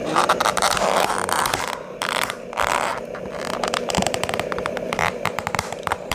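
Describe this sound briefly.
Thin clear plastic lid of a takeout food container being pried off its black plastic tray by hand, crackling and clicking as it flexes and comes free, with scraping in between.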